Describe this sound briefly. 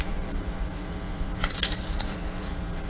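Foil trading-card pack wrapper crinkling and tearing as it is pulled open and the cards are slid out and handled, in a few short rustling bursts over a faint steady hum.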